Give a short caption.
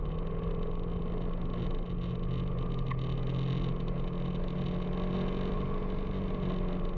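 A vehicle engine running steadily while riding through city traffic, a continuous hum over road noise.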